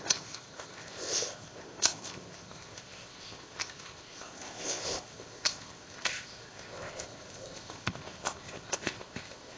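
Close-miked chewing of a person eating with her fingers, with a sharp lip-smacking click every second or two and softer wet mouth sounds between them.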